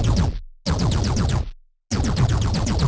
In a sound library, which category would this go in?
Sound effects > Other